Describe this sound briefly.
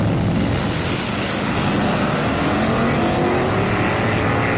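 Supercharged, twin-carbureted Ford Falcon drag car making a loud full-throttle pass down the drag strip, its engine note climbing in pitch in steps through the gears as it pulls away.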